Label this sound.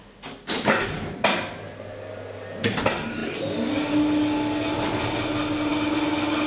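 lift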